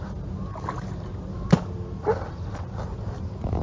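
Sharp knocks of a hand tool striking banana tree trunks: a light tap, then two hard strokes about half a second apart in the middle.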